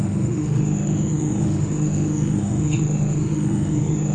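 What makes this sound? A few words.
hum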